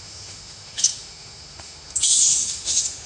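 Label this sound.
insects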